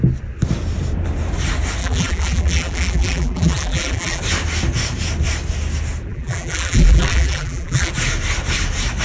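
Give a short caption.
Hands rolling bread dough into long ropes on a silicone pastry mat: a soft rubbing of palms and dough sliding back and forth in quick repeated strokes.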